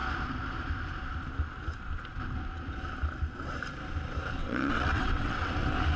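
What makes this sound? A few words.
motorcycle engine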